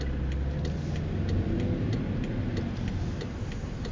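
Car running in city traffic, heard from inside the cabin: a steady low engine and road hum, with a light ticking about three times a second.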